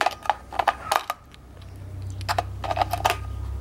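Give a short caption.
AA batteries being pressed into the plastic battery compartment of a radio-control transmitter: a run of sharp plastic clicks and clacks, in a few short clusters.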